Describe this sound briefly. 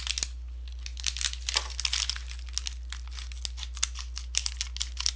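Scissors cutting open foil anti-static bags, the metallised plastic crinkling and crackling in irregular clusters of sharp snips and rustles with short pauses between. A steady low hum lies underneath.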